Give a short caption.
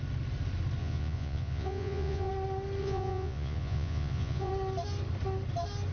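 Diesel-electric locomotive running with a steady low drone, heard from its cab.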